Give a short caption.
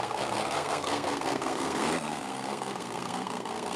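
ZDZ petrol engine of a 39% scale Laser Z2300 aerobatic model airplane running through 3D aerobatics, its pitch swinging up and down again and again.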